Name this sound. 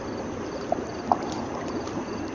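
running water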